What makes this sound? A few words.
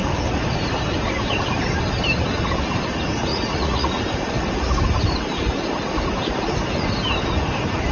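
birds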